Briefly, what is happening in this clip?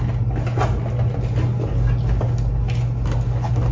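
Irregular light taps and scuffs of small cardboard gift boxes being handled and closed, over a steady low hum.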